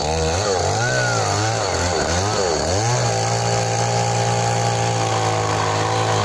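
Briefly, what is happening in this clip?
Stihl two-stroke chainsaw running steadily as it cuts into a block of wood.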